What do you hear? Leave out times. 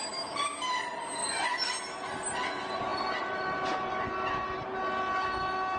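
A WAP4 electric locomotive's horn sounds one long continuous multi-tone blast as the train passes at speed.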